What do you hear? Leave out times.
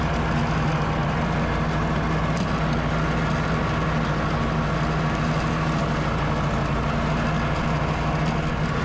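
Walker riding mower's engine running steadily under load while cutting grass.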